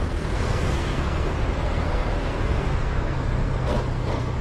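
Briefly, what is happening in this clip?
Motor scooter being ridden along a road, its engine running steadily under continuous road noise.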